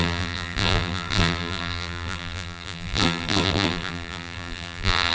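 Aerial firework shells bursting with sharp bangs. Three loud reports come in the first second and a half, then a quick run of three more about three seconds in, with a patch of crackling near the end.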